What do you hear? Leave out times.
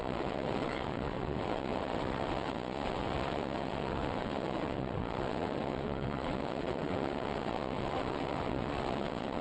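Steady rushing of airflow on the microphone of a model paraglider in flight.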